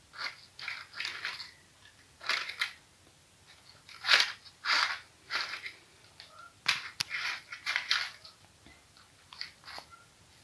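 Crinkly cellophane pom-pom toy rustling and crackling in short, irregular bursts as a kitten paws and bites at it.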